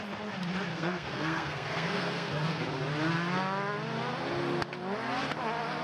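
Super1600 rallycross cars, a Peugeot 207 and Renault Clios, racing flat out with their engines revving hard. Several engine notes rise and fall through the gears and overlap, with one long rising rev about halfway through. There is a sharp break about four and a half seconds in.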